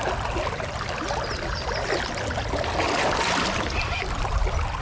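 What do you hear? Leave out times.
Shallow river current rippling and rushing steadily over a riffle.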